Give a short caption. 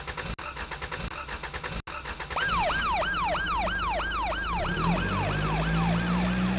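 Emergency-vehicle siren yelping.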